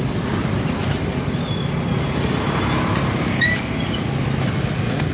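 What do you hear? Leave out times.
Steady low rumble of a motor vehicle engine running close by, with a few short clicks and scrapes from a knife cutting packing tape on a cardboard box.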